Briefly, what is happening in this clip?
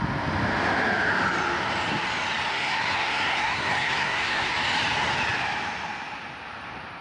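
Amtrak passenger train, an ACS-64 electric locomotive hauling Amfleet coaches, passing through the station at speed.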